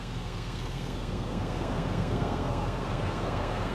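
Soft-touch automatic car wash heard from inside the car: a steady rush of water and soap foam over the windshield over a low machinery hum, growing a little louder about halfway through.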